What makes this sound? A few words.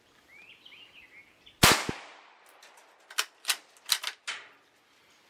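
rifle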